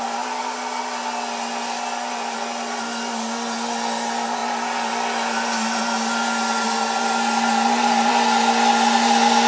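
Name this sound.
tractor engine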